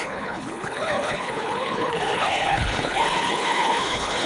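Electric motor and geared drivetrain of a 1/10-scale RC crawler whining as it crawls, the pitch wavering up and down with the throttle. A click right at the start and a short low thud about three seconds in.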